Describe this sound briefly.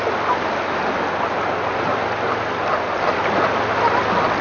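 Sea water washing against a rocky shoreline.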